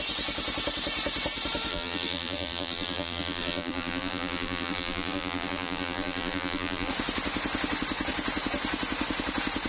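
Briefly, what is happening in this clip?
Engine of a mobile circular sawmill running steadily with a fast, even chug.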